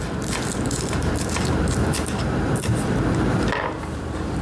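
Kitchen knife chopping spring onion on a wooden cutting board: quick, irregular taps, with one sharper knock near the end.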